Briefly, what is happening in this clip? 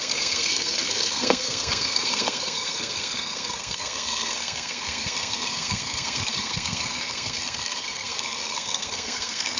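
A few sharp clicks.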